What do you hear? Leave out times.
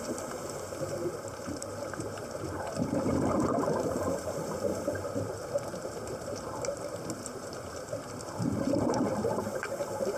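Scuba regulator underwater.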